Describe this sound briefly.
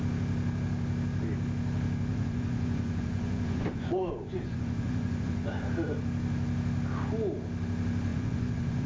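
A steady low hum runs throughout, with faint, indistinct voices now and then.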